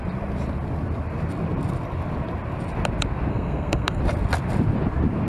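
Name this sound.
wind noise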